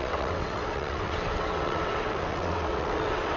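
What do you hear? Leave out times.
Steady drone of a Bucyrus-Erie 2570W electric walking dragline's machinery as it swings its boom, with a low rumble underneath.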